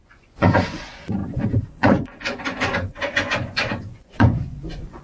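Irregular knocks and clunks of a birch-plywood fence with an aluminium T-track being handled and set down on a bandsaw's metal table.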